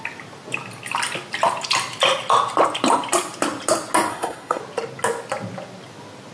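Milk glugging out of a carton into a glass mug: a quick run of gulps, about three a second, for roughly five seconds.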